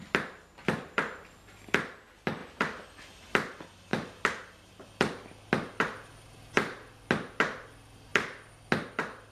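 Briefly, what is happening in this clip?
Irish dance hard shoes beating treble drills on a wood floor.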